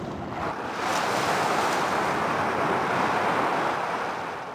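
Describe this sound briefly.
Small waves washing up onto a sandy beach, in two surges.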